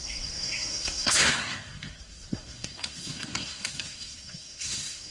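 A single PCP air rifle shot about a second in: a sharp crack that dies away over about half a second, over a steady high insect buzz. A few faint clicks and rustles follow.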